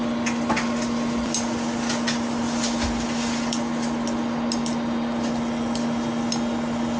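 Scattered light clicks of wooden chopsticks handling thin slices of seasoned raw beef on paper towels, over a steady low hum.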